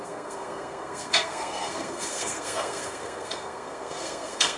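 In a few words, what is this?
forge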